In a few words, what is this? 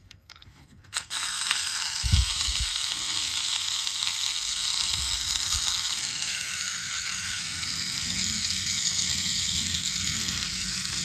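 toy motor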